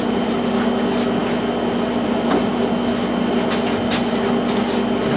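Steady machine hum with a few faint knocks and clicks.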